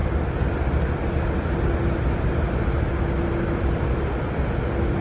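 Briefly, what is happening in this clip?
Steady low rumble of background noise, with a faint steady hum that fades in and out.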